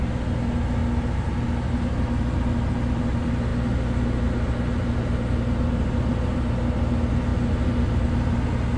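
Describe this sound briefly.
Ship's engine machinery running steadily: a constant low drone with a steady tone in it.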